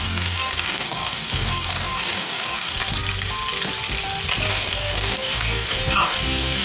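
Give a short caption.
Thin fish fillets sizzling in melted butter in a nonstick frying pan on high heat, with scattered taps and scrapes of a wooden spatula as they are turned.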